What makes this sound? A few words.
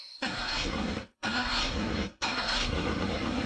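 grain mill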